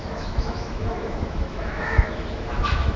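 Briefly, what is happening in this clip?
Crows cawing several times.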